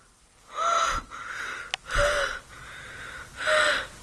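A person gasping three times, about a second and a half apart, breathy in-breaths with a short catch in the voice at the start of each, in fright. Low thumps come with the first two gasps.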